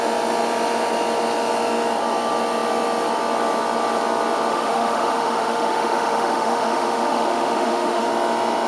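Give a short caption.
2-ton Comfortmaker NAC024AKB1 air-conditioner condensing units with Copeland reciprocating compressors, running with a steady hum.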